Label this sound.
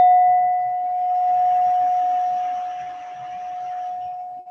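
bell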